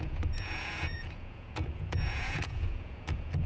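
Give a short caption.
Cordless power tool running the four housing bolts into a turbocharger's center section.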